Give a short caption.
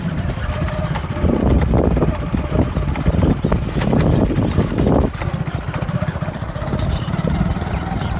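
A small engine running steadily at low revs, with a few louder surges of rumbling noise.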